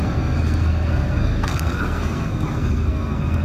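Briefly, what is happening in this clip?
An outrigger bangka's engine running at a steady drone under way, with water rushing along the hull.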